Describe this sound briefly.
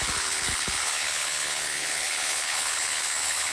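Makita rotary hammer drill boring a long bit through timber flooring into the concrete slab beneath. It runs steadily, its pitch shifting slightly as the load changes.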